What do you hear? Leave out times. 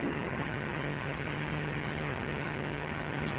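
Diesel engine of a demolition excavator running steadily, its note shifting a few times.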